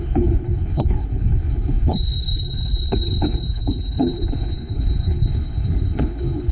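A bicycle bell struck once about two seconds in, its clear high ring sustaining for about five seconds. Around it are scattered clicks and knocks from the bike and a steady low rumble.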